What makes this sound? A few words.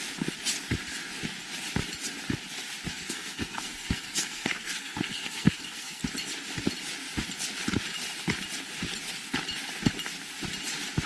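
footsteps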